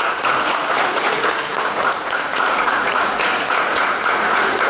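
An audience of children and adults applauding, a dense run of many hand claps at a steady level.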